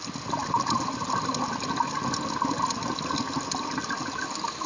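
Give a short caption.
Underwater sound of a scuba diver breathing through a regulator.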